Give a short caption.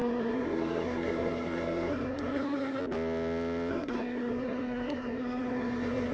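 Aprilia Tuono V4 Factory's V4 engine, running at high revs under load on track through an Arrow GP2 exhaust with the dB killer removed.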